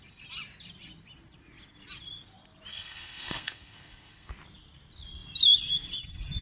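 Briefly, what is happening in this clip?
European robin singing: three spells of quick, high, warbling phrases with quiet pauses between them.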